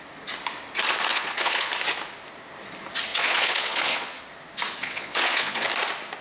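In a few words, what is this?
plastic bag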